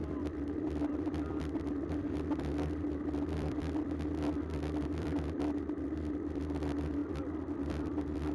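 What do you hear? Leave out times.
Steady rush of wind and road noise from riding a bicycle along an expressway, heard on a bike-mounted camera's microphone, with a constant low hum underneath.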